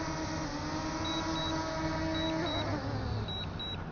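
DJI Mini 2 drone hovering close overhead, its propellers giving a steady whine, with pairs of short high beeps over it. Near the end the whine bends down in pitch and fades as the drone is landed in the hand.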